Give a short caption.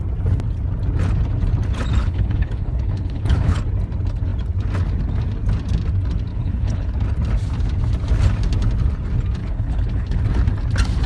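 Vehicle driving on a rough dirt road, heard from inside the cab: a steady low rumble with frequent small knocks and rattles.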